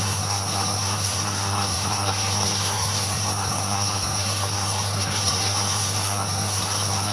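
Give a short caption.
Horizontal metal-cutting bandsaw running and cutting through steel plate: a steady motor hum with blade noise, unchanging throughout.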